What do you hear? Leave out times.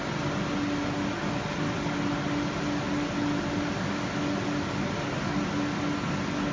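Conveyorised photo-etching etch/strip machine running steadily: a constant low hum with an even hiss over it.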